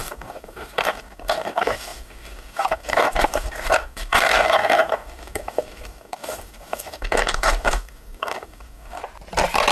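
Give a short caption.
Plastic parts of a Stunt & Splash Red toy fire truck being handled: scattered clicks, knocks and rubbing as pieces are moved and fitted.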